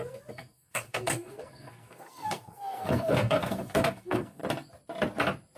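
Plastic clicks, knocks and clatter from the loosened top panel of a Sharp washing machine being lifted and moved, with a few short squeaky tones that glide up and down.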